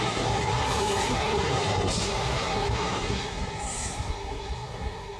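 SBB passenger train running past on a curved mountain line, its wheels squealing with a steady high ring over the rumble of the coaches. A sharp click comes about two seconds in. The squeal stops a little past halfway, and the rumble fades as the train pulls away.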